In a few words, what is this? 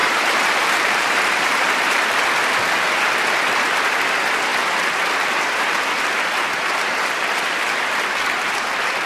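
audience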